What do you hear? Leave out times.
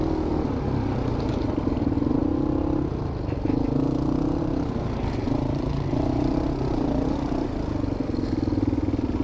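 Single-cylinder dual-sport motorcycle engine running under way, its note rising and falling in pitch with the throttle.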